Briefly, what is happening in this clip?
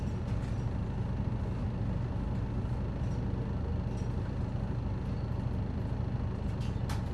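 Isuzu Erga city bus's diesel engine idling steadily while the bus stands still, heard from inside the passenger cabin, with a few light clicks.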